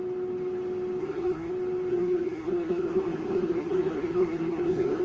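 Haas CNC mill running with its spindle turning an edge finder at 500 RPM: a steady hum at one pitch over a faint hiss, growing slightly louder.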